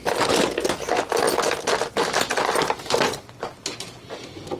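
Hand tools clattering as someone rummages through a tray of screwdrivers for a smaller one: a dense run of clicks and rattles for about three seconds, then a few faint clicks.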